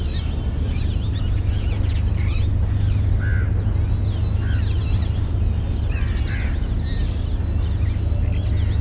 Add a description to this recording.
General city ambiance recorded from the flat roof of the very interesting old mosque in Delhi.